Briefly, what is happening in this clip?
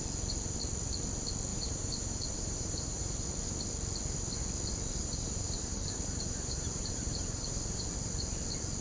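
Insects trilling steadily at a high pitch.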